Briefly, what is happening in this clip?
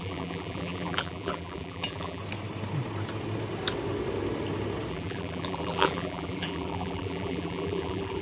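Metal spoon clinking now and then against a glass bowl of soup, with quieter eating sounds between the clinks.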